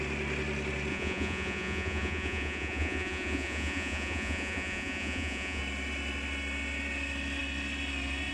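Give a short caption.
Kubota B3200 compact tractor's three-cylinder diesel engine running steadily under load, driving its front-mounted PTO snowblower as it throws slush.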